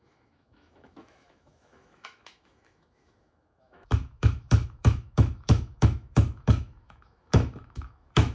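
Plastic plunger-style hand corker being slapped on top with the palm to drive a cork into a bottle. About nine sharp thumps come at roughly three a second, then three more after a short pause.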